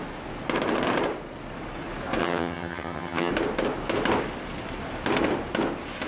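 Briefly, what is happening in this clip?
Fireworks display.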